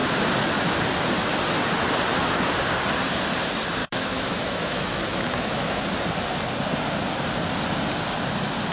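Steady rushing roar of breaking surf and white water, with no distinct individual wave crashes. The sound cuts out for an instant a little before halfway, then carries on unchanged.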